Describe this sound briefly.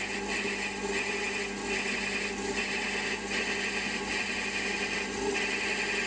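Warco metal lathe running under power while a turning tool takes a cut down the diameter of a metal handwheel: a steady cutting hiss over the hum of the lathe's motor and gearing.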